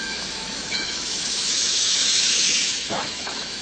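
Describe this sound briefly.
Steam train sounds.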